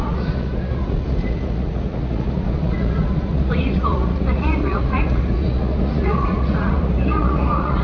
高雄車站, Sanmin Dist., Kaohsiung City - Walk into the MRT station
Walk into the MRT station, Construction sound
Kaohsiung City, Taiwan, March 2018